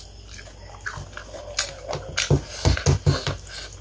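Close mouth sounds of a person eating food by hand: chewing with wet smacks and clicks, louder and closer together from about halfway through.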